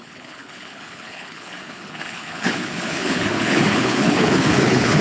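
Land Rover Defender 90 ploughing through a muddy rut, its tyres and front bumper churning and splashing mud and water. The splashing swells suddenly about two and a half seconds in and stays loud after that.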